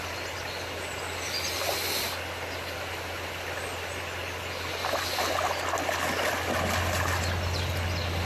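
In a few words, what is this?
hum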